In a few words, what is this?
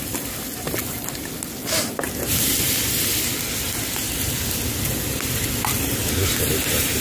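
frying pan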